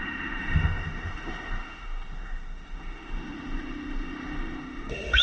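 A dirt bike engine idles faintly and steadily. Near the end comes a sudden, short, loud pitched sound that rises and falls in pitch.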